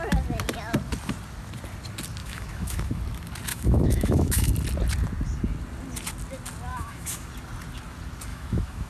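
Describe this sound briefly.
Water sloshing against a dock.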